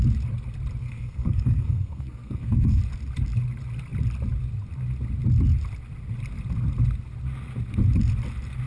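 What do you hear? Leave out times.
Sculling stroke of an open-water sliding-seat rowing boat (a Little River Marine Heritage 18).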